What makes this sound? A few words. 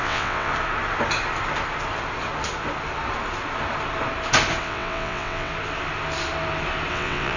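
kitchen ambience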